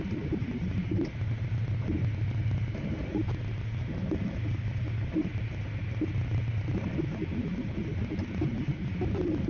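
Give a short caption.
Prusa Mini 3D printer running a print: its stepper motors sing in short, shifting tones as the print head and bed move, over a steady whir.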